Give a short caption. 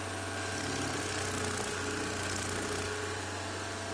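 Stump grinder's gasoline engine running steadily while its toothed cutter wheel grinds into an oak stump, throwing wood chips.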